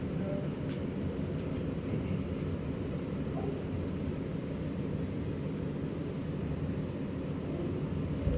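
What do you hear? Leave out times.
A steady low background rumble with no clear events, like a ventilation or machinery hum.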